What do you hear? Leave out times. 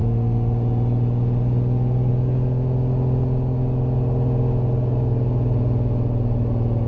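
Triumph GT6 Mk2's two-litre straight-six engine pulling uphill under load. Its revs climb.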